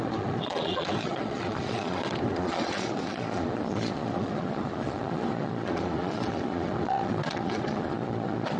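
Plastic toys being handled close to the microphone: a steady rustling, scraping noise with several sharp plastic clacks.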